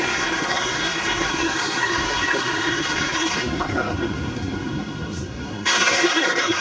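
Bus air horn sounding a long, steady blast of several tones together for about four seconds, then blasting again about five and a half seconds in, over the rumble of the moving bus.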